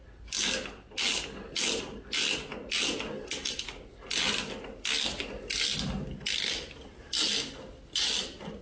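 Socket ratchet clicking in short, repeated strokes, about a dozen bursts evenly spaced, as it spins a lock nut off the steering sector cover's adjuster bolt of a Ford 8N tractor.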